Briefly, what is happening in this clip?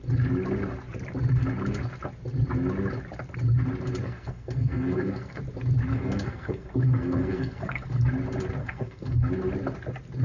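2012 LG top-load washer agitating a load.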